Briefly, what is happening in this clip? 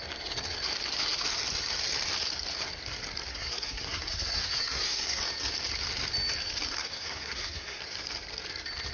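Bicycle tyres rolling over a loose gravel trail, a continuous crunching hiss with wind rumble on the microphone. A high, steady whine comes and goes throughout.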